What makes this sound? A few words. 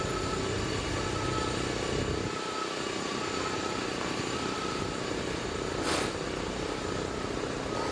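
road traffic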